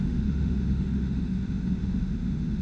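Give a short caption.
Cessna 210's six-cylinder piston engine and propeller heard from inside the cabin, a steady drone with rushing air, during touchdown and the landing roll. A few faint clicks or bumps sound along the way.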